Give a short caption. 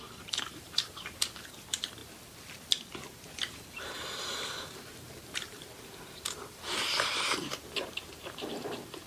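Close-up eating sounds of a person eating a rice-and-curry meal: chewing with many sharp, wet mouth clicks and crunches, and a few louder noisy bursts.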